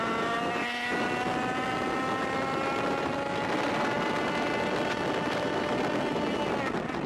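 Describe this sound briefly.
100cc two-stroke kart engine running at full throttle, heard from on board.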